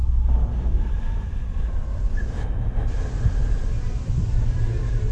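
Steady low rumble with a faint hiss over it: the soundtrack of dark police body-cam footage in a horror fan film.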